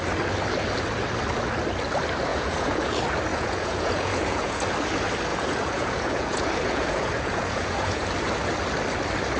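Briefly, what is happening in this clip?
Fast creek water rushing over a rocky riffle, a steady wash of sound, with a few faint sharp clicks scattered through it.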